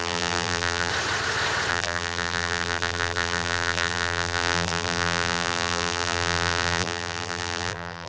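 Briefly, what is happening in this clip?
Heavy truck diesel engine running at a steady speed, as the fire brigade's crane truck works.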